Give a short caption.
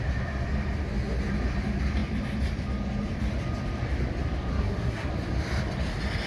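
A freight train's loaded steel gondola cars rolling past close by: a steady rumble and rattle of steel wheels on the rails.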